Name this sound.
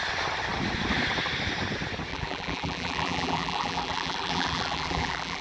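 ocean waves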